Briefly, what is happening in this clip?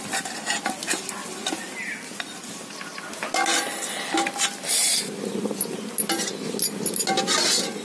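Steel spatula scraping and clinking against a steel kadai as fried mutton pieces are scooped out, with scattered sharp metal knocks.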